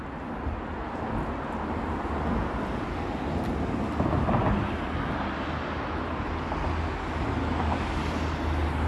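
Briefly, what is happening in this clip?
Steady city street traffic noise with a heavy low rumble.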